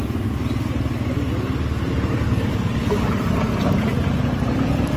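Steady low drone of an engine running, with an even pulsing throb.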